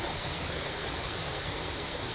樂合里, Yuli Township - In the stream edge
Stream, Crowing sound, Birdsong, Traffic Sound
Hualien County, Taiwan